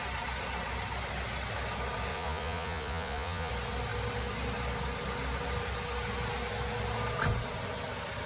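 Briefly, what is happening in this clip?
Mitsubishi Canter truck's diesel engine idling steadily.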